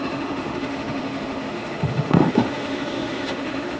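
Hot-air desoldering station running with a steady motor whir as it heats up after being switched on, with a single knock a little past two seconds in.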